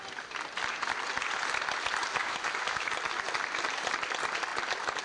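Large crowd applauding, many hands clapping; it picks up within the first half second and holds steady.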